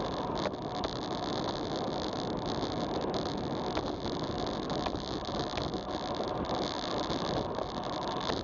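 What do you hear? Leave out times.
Steady rush of wind over a bike-mounted action camera's microphone on a fast road-bike descent at about 40 km/h, mixed with tyre and road noise and scattered small clicks.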